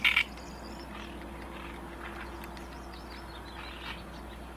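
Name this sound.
animal calls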